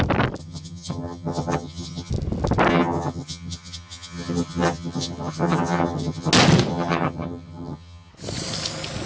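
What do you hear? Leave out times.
Wind buffeting the microphone while a lit Cobra 6 firecracker's fuse burns.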